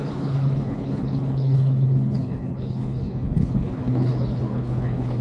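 Steady low engine hum of a nearby motor vehicle, its pitch shifting slightly now and then, over general street noise.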